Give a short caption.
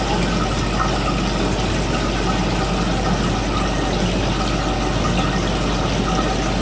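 Reef aquarium's water circulation running: a steady pouring, trickling rush of water with a low, steady hum underneath.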